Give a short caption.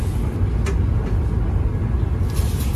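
Steady low rumble of a Hokuriku Shinkansen bullet train running, heard from inside the passenger cabin.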